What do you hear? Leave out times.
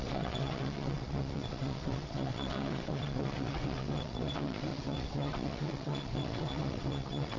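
Pennsylvania Railroad #643, an 0-6-0 steam locomotive, rolling along the track, heard right beside its running gear. A steady close rumble of wheels on rail, with clickety-clack and some hiss.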